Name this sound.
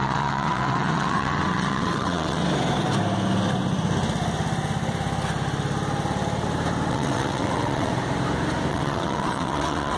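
traffic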